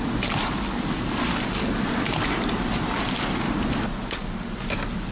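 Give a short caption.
Shop-kitchen cooking sounds: a steady sizzle of food frying, with frequent sharp clicks and knocks of utensils.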